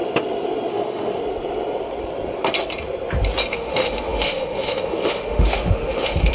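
Steady rush of a propane burner under a large steaming stockpot of seafood boil. From about two and a half seconds in comes a run of clicks, scrapes and rustles with soft thumps as things are handled close by.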